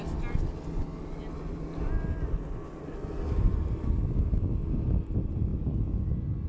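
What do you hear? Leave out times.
Wind buffeting the microphone over the steady drone of a boat engine.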